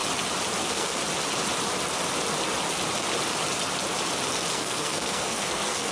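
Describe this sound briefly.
Steady rain, an even hiss of falling rain that keeps up without a break.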